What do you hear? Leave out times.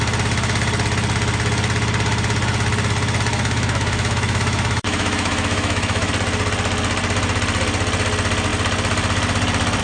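Small air-cooled single-cylinder petrol engine on a wooden long-tail river boat, running steadily under way as it drives the propeller shaft.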